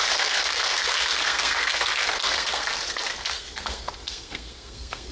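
Audience applauding, a dense clapping that thins out about three and a half seconds in to a few scattered claps.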